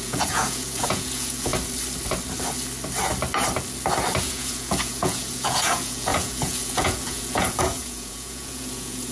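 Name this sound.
stirring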